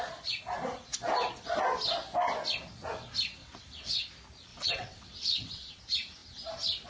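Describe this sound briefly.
Young dogs yapping and yipping in play.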